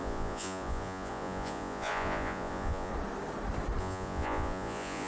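A snip of scissors cutting a crochet thread close to the edging, about half a second in, then a few faint knocks and rustles of the cloth coaster being handled on a table.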